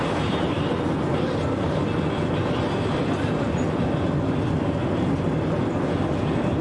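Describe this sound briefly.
Tram running along street track, heard from inside the driver's cab: a steady, dense noise of wheels on the rails and running gear.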